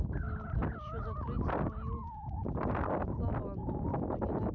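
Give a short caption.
Wind buffeting the microphone in a blizzard.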